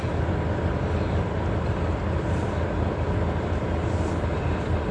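Steady low rumble inside a parked car's cabin, with a couple of faint rustles from a sandwich wrapper being handled.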